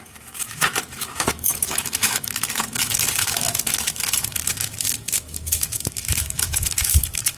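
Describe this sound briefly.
Crinkling and tearing of a cream-wafer packet's plastic and foil wrapper as it is torn open and peeled by hand.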